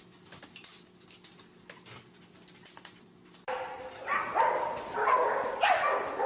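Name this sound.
dog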